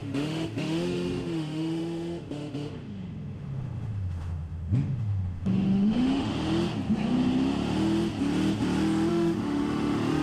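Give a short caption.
Lifted vintage Ford pickup's engine revving up and dropping back again and again as the truck is driven hard.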